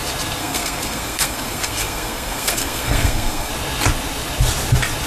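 Trading cards and packaging being handled on a table: scattered light clicks and taps, with a few soft low thumps in the second half.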